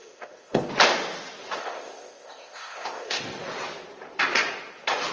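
Sharp clacks and scrapes of hockey sticks, pucks and skates on the rink surface during a goaltending drill: about five knocks with short echoing tails, the loudest about half a second in.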